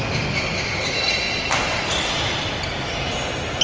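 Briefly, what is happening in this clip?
Badminton rally in a sports hall.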